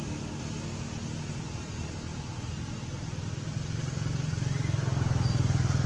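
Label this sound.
vehicle engine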